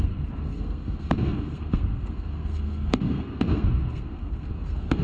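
Fireworks display: shells bursting in about five sharp bangs, spaced roughly a second apart, over a continuous low rumble.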